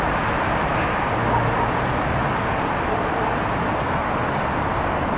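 Steady outdoor background noise, with a few faint, short high chirps scattered through.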